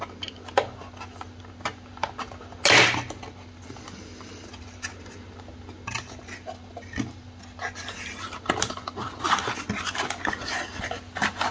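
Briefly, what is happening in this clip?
Webcam packaging being opened and handled.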